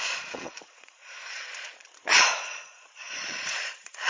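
A hiker breathing hard close to the microphone, with a loud breath about every two seconds and softer ones in between, from the effort of a steep uphill stretch.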